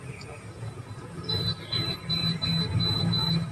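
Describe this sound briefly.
Wall-mounted split air conditioner switching on by remote.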